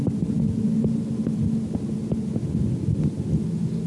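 A low, steady hum with a faint drone, broken by about a dozen irregular soft knocks and clicks.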